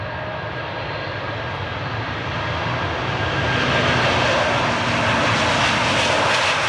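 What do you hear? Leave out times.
Airbus A330-200 jet engines at takeoff thrust as the airliner rolls, lifts off and climbs away.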